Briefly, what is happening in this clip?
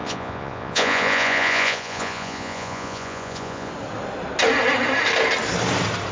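1956 Dodge Coronet Lancer's V8 being cranked by the starter.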